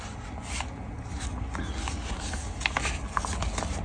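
Pages of a handmade paper bag scrapbook album being turned and handled: faint paper and cardstock rustling, with a few light clicks about three seconds in.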